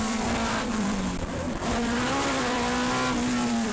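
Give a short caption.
Pro Lite short-course off-road race truck's engine heard from inside the cab, very loud, its pitch rising and falling with the throttle and dropping briefly several times as the driver lifts off.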